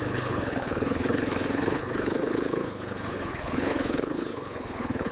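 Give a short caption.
Husqvarna 701 Enduro's single-cylinder engine pulling the bike up a rough dirt trail, its revs rising and falling again and again as the throttle is worked.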